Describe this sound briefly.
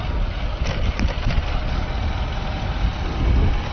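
A vehicle on the move, its engine running under a heavy low rumble of wind buffeting the microphone.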